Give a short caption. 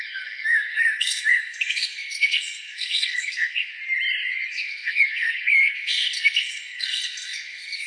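Small birds chirping, many short high chirps overlapping.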